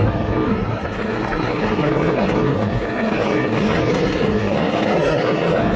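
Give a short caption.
Small open vehicle's engine droning steadily as it drives, under a rush of wind over the microphone.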